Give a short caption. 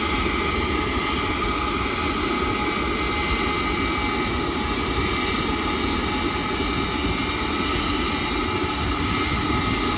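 Boeing 747-400 LCF Dreamlifter's four Pratt & Whitney PW4062 turbofans at taxi power. They give a steady rumbling rush with a constant high whine in several pitches.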